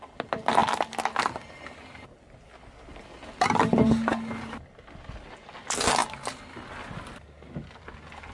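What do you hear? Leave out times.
A car tyre rolling over and crushing small objects one after another, such as foil pâté tins and sticks of chalk: a series of about ten bursts of cracking and crunching with short pauses between.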